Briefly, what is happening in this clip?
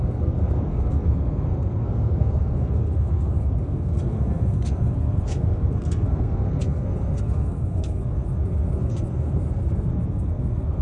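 Steady low rumble of a car driving at highway speed, heard from inside the cabin. A scatter of sharp ticks comes through.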